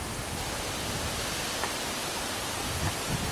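Steady rushing noise of stormy weather outdoors: an even hiss that holds level throughout, with no thunderclap.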